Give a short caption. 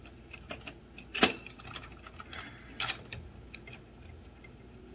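Metal key ring pliers clicking and tapping on a Smith Premier typewriter key while a key ring is pressed back on.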